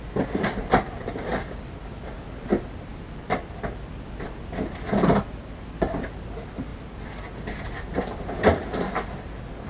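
Scattered knocks, clicks and rustles of someone rummaging through things out of view, fairly quiet, with a longer, fuller knock-and-slide about four and a half seconds in and a cluster of clatter near the end.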